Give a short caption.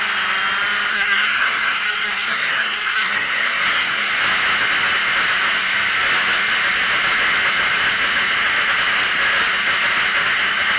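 Small multirotor drone's electric motors and propellers heard from its own onboard camera: a loud, steady high whine of several close pitches that waver slightly as the motor speeds adjust, over a low hum.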